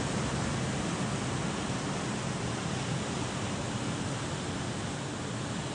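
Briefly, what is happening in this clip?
Sea surf breaking on rocks.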